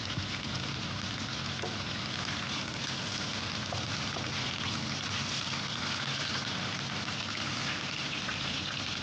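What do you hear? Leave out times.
Chicken thighs sizzling in hot oil and pan juices in a frying pan.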